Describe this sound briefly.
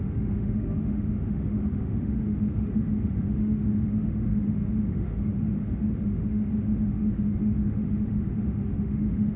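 Boeing 777 cabin noise while taxiing: a steady engine drone with a low, even hum, heard from inside the cabin.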